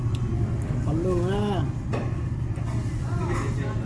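Steady low rumble of restaurant background noise, with a short voice a little over a second in and faint voices near the end.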